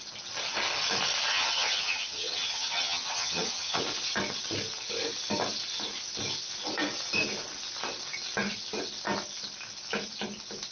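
Garlic sizzling in hot oil in a metal wok, stirred with a metal spatula that scrapes and clicks against the pan; the spatula strokes come thick and fast through the second half.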